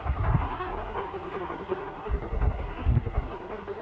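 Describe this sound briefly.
Steam tank locomotive working hard up a steep gradient: a continuous hiss and rush of exhaust steam with uneven low thumps.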